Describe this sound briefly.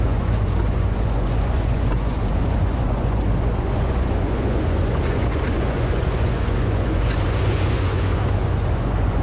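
Stream water pouring over a concrete weir in a steady rush, with an excavator engine running steadily underneath.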